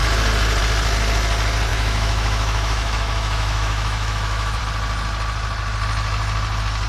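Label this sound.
tractor engine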